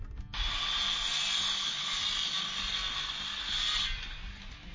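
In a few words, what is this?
circular saw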